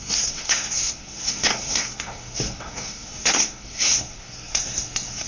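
Protective plastic film being peeled off a new laptop LCD panel: irregular crackling and rustling, with one sharp click a little before the end.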